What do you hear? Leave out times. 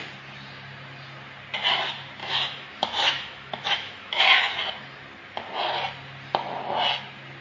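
Metal spatula scraping and clinking against a metal wok as coconut-milk curry is stirred.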